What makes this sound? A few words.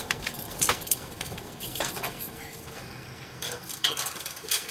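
knocking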